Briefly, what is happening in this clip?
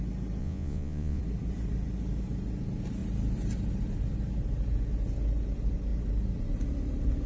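Car engine and road noise heard from inside the cabin.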